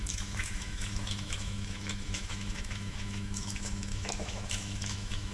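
Close-miked chewing and wet mouth clicks of someone eating jollof rice and chicken by hand, with fingers picking food off a plate. A steady low hum runs underneath.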